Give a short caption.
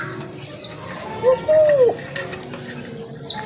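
Spotted doves cooing.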